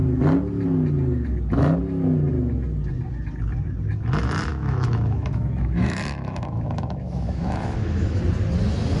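Dodge Charger's engine being revved three times in quick blips, each rev rising and falling in pitch within about a second, then settling into a steady rumble. Two brief sharp noises come around the middle.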